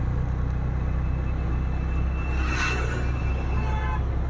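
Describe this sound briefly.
Auto-rickshaw engine running steadily with a low drone while the rickshaw drives along, heard from inside its open cabin.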